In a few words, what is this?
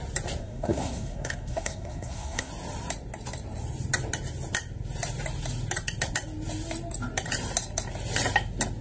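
clinking objects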